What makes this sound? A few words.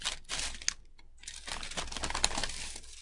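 paper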